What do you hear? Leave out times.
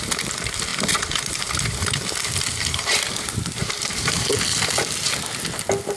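Eggs frying and sizzling in a nonstick pan, with the spatula scraping and tapping the pan as they are lifted out.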